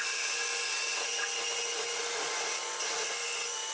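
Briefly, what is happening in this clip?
Bandsaw cutting a log into a round bowl blank, heard faintly: the saw runs steadily while the blade works through the wood as the log is turned on a circle-cutting jig's pivot pin.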